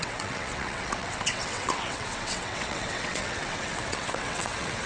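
Tennis balls struck by rackets and bouncing on a hard court: a string of short, sharp pops about half a second to a second apart, the loudest a little under two seconds in, over a steady background hum.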